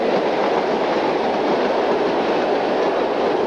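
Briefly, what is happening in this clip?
Passenger train hauled by an EU07 electric locomotive rolling past, a steady rumble of coaches with the clickety-clack of wheels over rail joints.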